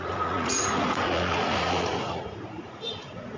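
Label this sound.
traffic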